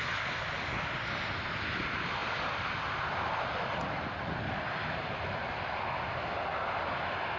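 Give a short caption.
KLM Embraer 195 airliner arriving to land.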